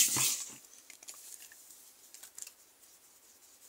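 Soft rubbing hiss of a small plasticine ball being rolled between the palms, stopping less than a second in, followed by a few faint light taps and then near quiet.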